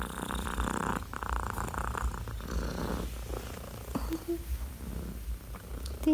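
Domestic cat purring close up while being petted, in long breath-paced cycles that grow fainter about halfway through. A short low hum near the end.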